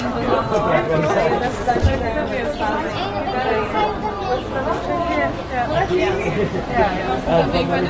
Herrfurthstr., Schillerkiez, Berlin - in front of a food store
Berlin, Herrfurthstr., in front of a food store, warm spring day, many people stop here for a sandwich and a drink, many are passing-by from or to Tempelhof park.
(Sony PCM D50)
Berlin, Germany, 22 May